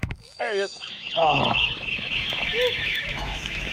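Spinning reel being cranked close to the microphone, a steady whirring retrieve. A few sharp knocks at the start as the hand brushes against the camera.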